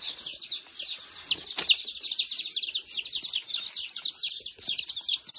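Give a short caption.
A brood of chicken chicks peeping continuously: many short, high, falling peeps overlapping into one unbroken chorus. A few soft knocks come from handling.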